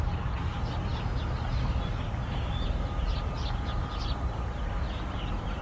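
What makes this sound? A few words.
bird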